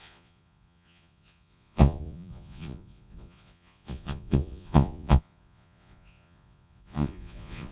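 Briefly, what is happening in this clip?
Dull thumps and knocks on a Ford F-150 pickup's body and glass.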